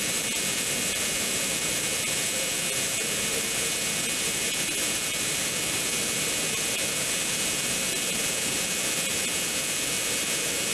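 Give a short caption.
Steady faint hiss with a light hum and no distinct events: a recording's background noise floor.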